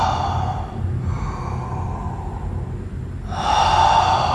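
A man breathing deeply in and out through the mouth. One long breath fades out in the first second, and the next starts about three and a half seconds in.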